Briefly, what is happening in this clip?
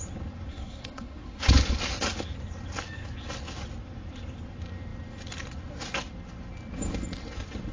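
Sparrows feeding at a seed dish: many short, high chirps and call notes.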